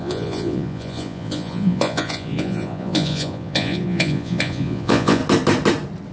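A metal spoon clinking and scraping against an aluminium cooking pot as basmati rice is added and spread over the chicken, with a quick run of about six sharp taps near the end.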